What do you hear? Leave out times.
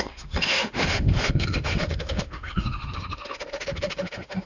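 Hand tools at a car wheel. First rasping and clicking from a wrench working the wheel nuts.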